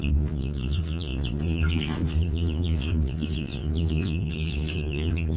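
A brood of young New Hampshire chicks peeping continually, many short high peeps overlapping in quick succession, over a low steady rumble.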